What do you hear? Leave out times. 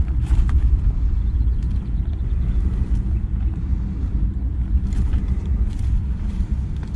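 Steady low rumble of wind buffeting the microphone, with a few faint clicks and rustles from a backpack being handled.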